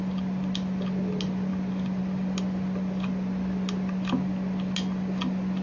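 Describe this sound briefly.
Cherry MX keyboard switches in a switch tester pressed one after another by finger, giving light clicks at uneven intervals: the soft click of Cherry MX Whites, with the quieter Clears for comparison.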